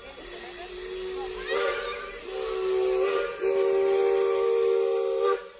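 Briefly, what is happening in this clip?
Steam locomotive whistle blowing a chord of several steady tones in a series of blasts.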